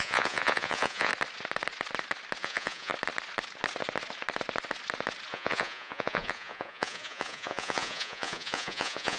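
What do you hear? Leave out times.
Dry grass and brush burning.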